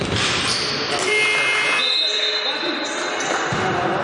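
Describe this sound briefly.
Basketball play on an indoor court: the ball bouncing, a string of short, high sneaker squeaks on the floor, and players calling out, all echoing in the hall.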